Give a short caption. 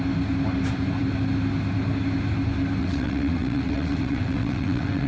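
Steady cabin noise inside a Boeing 777-200 taxiing with its engines at idle: a constant hum with a low drone underneath.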